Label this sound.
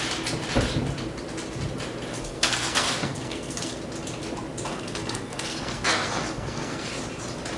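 packaging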